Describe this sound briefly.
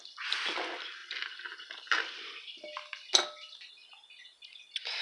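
Chunks of milk chocolate scooped by hand off a plastic cutting board and dropped into a glass bowl: scraping and scuffling, with a few sharp clinks of pieces hitting the glass.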